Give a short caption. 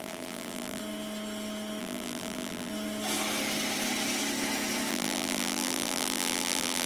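BS 360 CNC band saw running with a steady hum as its saw head swivels between mitre angles, with a few clunks along the way.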